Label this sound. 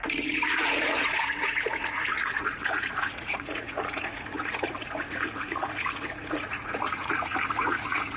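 water pump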